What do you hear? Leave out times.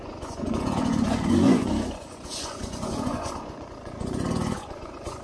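Sherco 250 dirt bike engine running at low revs, with short, uneven bursts of throttle as the bike climbs and picks its way over rocks on a tight trail.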